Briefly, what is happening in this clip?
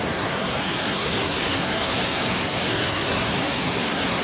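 Iron ore pellets pouring down steel ore-dock chutes into a ship's cargo hold during loading, a continuous rushing hiss like a waterfall.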